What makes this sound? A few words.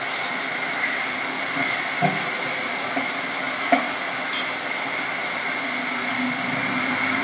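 applause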